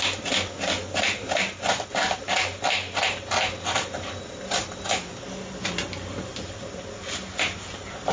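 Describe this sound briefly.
Kitchen knife slicing an onion on a plastic cutting board.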